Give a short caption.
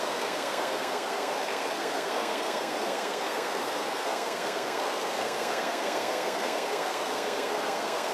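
Steady rush of river rapids flowing over rocks.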